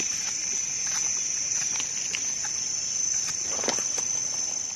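Steady high-pitched drone of insects, with a few soft clicks and rustles of dry leaves and twigs as a freshly picked mushroom is handled. The sharpest click comes about four seconds in.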